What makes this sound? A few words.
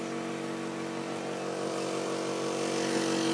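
motor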